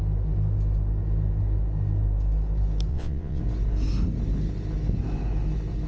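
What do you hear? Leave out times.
Gozaisho Ropeway gondola running along its cable, a steady low rumble and hum inside the cabin.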